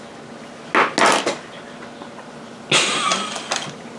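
A click, then two sharp knocks about a second in and a short clatter around three seconds: small hard makeup containers being handled and set down on a desk.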